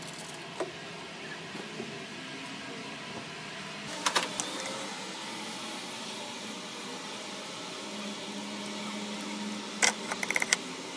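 Handling noises of a rusty metal hand clamp worked in gloved hands over a plastic bucket: a few short clicks and knocks about three and a half seconds in, and a quick cluster of them around nine and a half seconds in, over a steady faint hum.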